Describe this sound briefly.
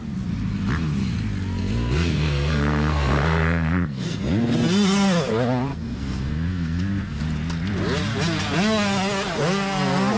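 Several youth dirt bikes ride past one after another, their engines revving up and dropping back again and again as the riders work the throttle through the trail.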